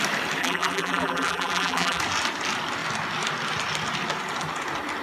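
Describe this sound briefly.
Model railway train, a Bachmann Class 24 diesel locomotive hauling Hornby Mk1 coaches, running along the track with a steady motor whir and wheels clicking over the rail joints.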